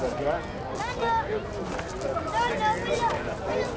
Rome, Janiculum - cannon fire at Gianicolo hill
A cannon is fired daily at Janiculum hill. The tradition started in 1947. Back then the cannon gave the sign to the surrounding belltowers to start ringing at midday. The cannon is fired exactly at noon and the command to fire it is sent via cell phone form one of the Italian atomic clocks. attention - the shot comes about 2:44 and it's really loud compared to the rest of the recording.